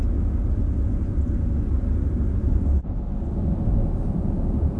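Steady low rumble of engine and road noise inside the cab of a 2021 Toyota Tacoma TRD Off Road driving in ECT power mode, which holds the engine at higher revs. The rumble drops out sharply for an instant about three seconds in.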